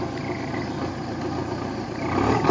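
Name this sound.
tractor engine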